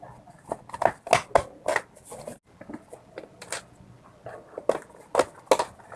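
Irregular sharp plastic clicks and taps as a hand mixer's plastic housing is handled and screwed shut with a screwdriver. The loudest cluster comes about half a second in, with a few more clicks near the end.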